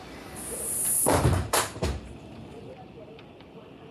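A door being shut: a hiss builds for about a second, then a loud knock and a second knock half a second later. The background outdoor noise drops once it is closed.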